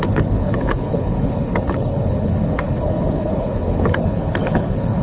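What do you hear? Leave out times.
Steering-wheel control buttons clicking as they are pressed to scroll the dashboard display menus.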